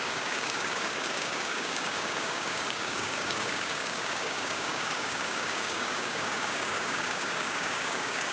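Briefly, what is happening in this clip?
Heavy rain falling steadily on broad plant leaves and wet ground, an even, unbroken hiss of drops.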